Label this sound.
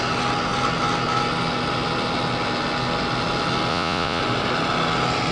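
heat gun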